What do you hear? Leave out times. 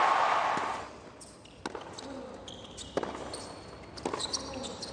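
Tennis rallies on a hard court: sharp racket strikes and ball bounces at an irregular pace.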